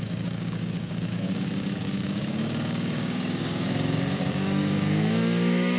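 Radial engine of a large scale RC Yakovlev Yak-55M model running on the ground. It is throttled up so its pitch climbs from about two and a half seconds in to about five seconds, holds at the higher speed, then cuts off abruptly at the end.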